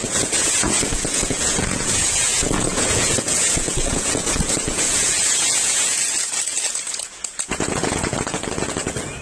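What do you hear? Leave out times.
Fireworks display: a rapid, dense barrage of reports.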